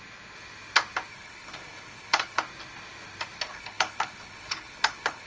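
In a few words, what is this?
VCR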